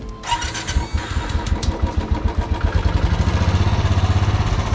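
Royal Enfield Classic 350 single-cylinder engine starting about half a second in, then idling with a steady, even low beat.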